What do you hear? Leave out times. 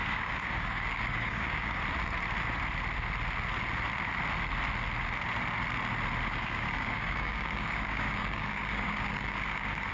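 Briggs & Stratton Animal single-cylinder four-stroke kart engine running at racing speed, heard on board under a steady rush of wind noise.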